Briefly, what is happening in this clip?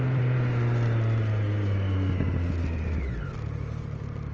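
Motorcycle engine heard from on board, its revs falling steadily as the bike slows down.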